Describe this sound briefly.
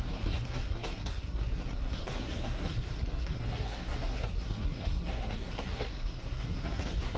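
Class 50 locomotive's English Electric 16-cylinder diesel working hard under power, heard from an open window of the coach behind it. Wheels clack steadily over the rail joints and wind buffets the microphone.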